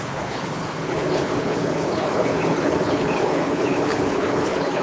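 A steady low buzzing drone comes up about a second in and holds, with a few short bird chirps over it.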